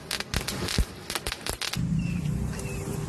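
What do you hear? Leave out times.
Firework fountains hissing as they spray sparks, with dense sharp crackling pops throughout and matchsticks flaring along the chain.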